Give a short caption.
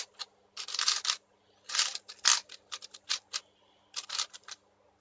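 YuXin Blue 4x4 speedcube being turned fast by hand.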